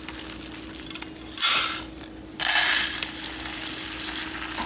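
Dry rice grains pouring from a plastic bag into a plastic measuring cup over a rice cooker, with the bag crinkling; two louder rushes of grain in the middle, the second trailing off.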